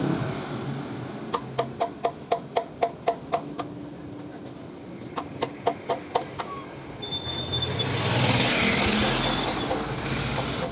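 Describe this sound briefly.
Road traffic going by in waves.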